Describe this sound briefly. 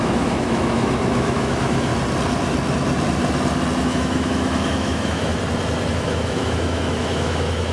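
Hitachi 8FA-36C diesel-electric locomotive's diesel engine running steadily at close range.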